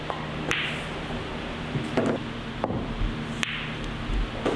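Pool cue striking the ball and billiard balls clacking together: a series of six or seven sharp knocks spread over the few seconds, over a steady low hum.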